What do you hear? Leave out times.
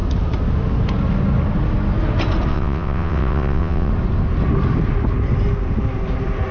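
Bicycle riding noise: wind buffeting the microphone and road rumble, with a humming whine that slowly rises in pitch as the bike gathers speed and falls away as it slows, and a few light knocks over bumps.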